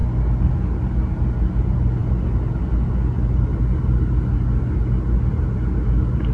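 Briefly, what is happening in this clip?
Miller & Kreisel K-9 powered subwoofer with an 8-inch woofer playing deep bass: a steady low rumble with no higher sounds above it.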